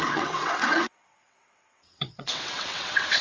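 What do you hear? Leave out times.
Coffee beans being ground in a cast-iron hand-cranked grinder, a dense grinding noise that cuts off suddenly. After a click, liquid is ladled into a brass coffee filter with a steady trickle.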